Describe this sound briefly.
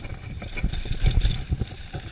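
Downhill mountain bike ridden fast over a dirt trail, heard from a camera mounted on the rider or bike: steady tyre and wind rumble with constant rattling and clatter from the chain and frame over bumps.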